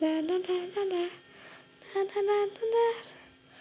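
A voice humming a little tune in two short phrases of held, steady notes, with a pause between them.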